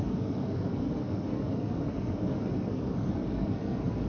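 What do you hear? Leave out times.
Steady cabin noise inside a Boeing 737-400 on approach to land: its CFM56-3 turbofan engines and the airflow over the fuselage make an even, low rumble that does not change.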